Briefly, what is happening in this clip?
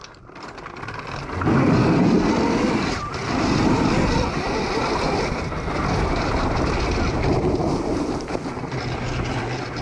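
Homemade electric dirt bike riding over a gravel track: tyres crunching on loose stones and the bike rattling.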